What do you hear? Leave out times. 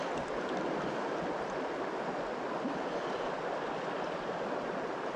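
Steady rushing of a shallow freestone stream flowing over a gravel bed.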